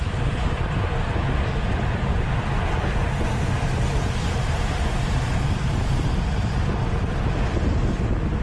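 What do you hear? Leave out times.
Steady, loud wind buffeting the microphone of a camera on a bicycle racing at speed.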